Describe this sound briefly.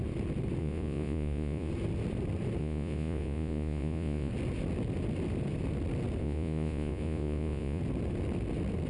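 Off-road race car driving fast on a dirt course, heard from the car itself: engine running hard under a dense rumble of tyres, suspension and wind.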